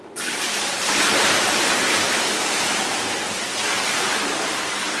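Salt brine pouring from a plastic bucket into the brine tank of a stainless-steel commercial popsicle machine: a steady rush of splashing liquid that starts suddenly about half a second in.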